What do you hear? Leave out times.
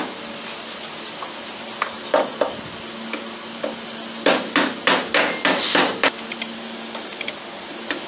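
Hammer blows on metal, tapping in the pin that holds the front CV axle onto the differential shaft of a Polaris Sportsman ATV: a few single strikes.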